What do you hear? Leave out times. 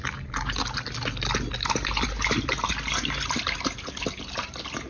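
Pit bull eating raw duck feet from a stainless steel bowl: chewing with sharp clicks and knocks against the bowl.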